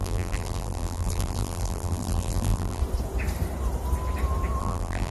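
Metal tongs clicking lightly against a cast-iron cauldron as blanched green onions are lifted out of steaming broth, over a low steady rumble. A faint thin tone, rising slightly, comes in about three and a half seconds in and lasts about a second.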